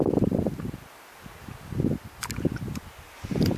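Footsteps of a walker on grass and camera handling, heard as irregular soft thuds with light wind rumble on the microphone and a few sharp clicks.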